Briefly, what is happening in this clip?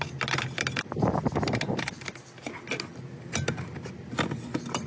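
A series of sharp metallic clicks and rattles as the pull-out disconnect block is pushed back into an outdoor air-conditioner disconnect box and the box's metal cover is handled, restoring power to the condenser. A steady low hum runs underneath.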